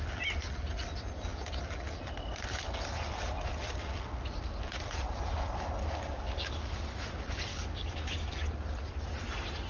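Garden snips cutting rainbow chard stems: several sharp snips, two close together about two and a half seconds in and another about four and a half seconds in, with leaves rustling. A bird chirps briefly near the start.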